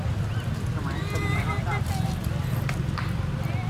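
Outdoor background: a steady low rumble with faint distant voices, one brief pitched voice about a second in, and two sharp clicks a little after three seconds.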